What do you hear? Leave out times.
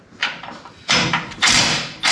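Hand tools clinking and knocking against the steel front-end parts of a dirt modified race car, a string of sharp metallic clicks.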